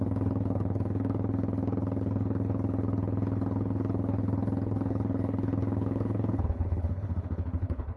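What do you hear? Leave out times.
Tillotson 212cc single-cylinder four-stroke go-kart engine, cold, running through a long straight-pipe header.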